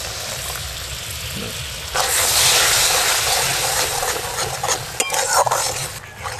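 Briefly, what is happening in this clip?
Fried masala paste sizzling in a metal kadai as coconut milk is poured in and stirred with a spatula scraping the pan.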